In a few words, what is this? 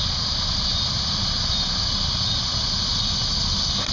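golf club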